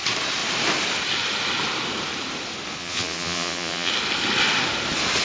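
Ocean chop washing and splashing, with wind blowing on the microphone; a couple of brief sharper splashes stand out.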